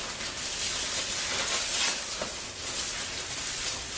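Clear plastic bag crinkling and rustling steadily as masking tape is wound around its twisted neck, with a couple of sharp crackles about two seconds in.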